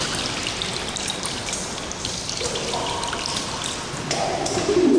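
Soft dripping and trickling of liquid with scattered small ticks. About four and a half seconds in, a wavering low humming tone swells in.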